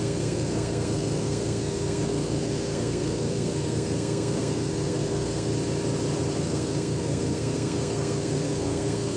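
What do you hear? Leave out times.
Air compressor running steadily for an airbrush: a constant motor hum with a fast, even pulse underneath.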